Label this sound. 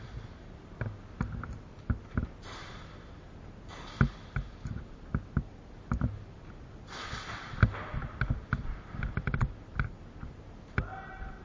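breathing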